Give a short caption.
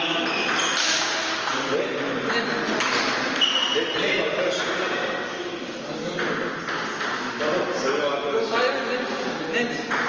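Table tennis rallies: the plastic ball clicks off the rubber paddles and pings as it bounces on the table, many times over, with voices in the hall behind.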